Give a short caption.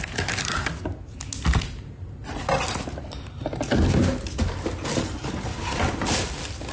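Trading-card packs and cards being handled: wrappers crinkling and tearing, with cards clicking and sliding against each other in irregular rustles and taps.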